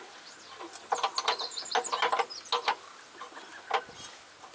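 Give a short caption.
Hand tools working on the tractor's crawler track: irregular clusters of sharp metallic clicks and clinks, like a wrench or ratchet being worked on bolts.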